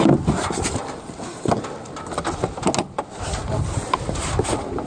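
Plastic air filter housing cover of a Hyundai Solaris being handled and pressed down over a new filter, with scattered plastic clicks and knocks, the loudest just after the start and a sharp click about three seconds in.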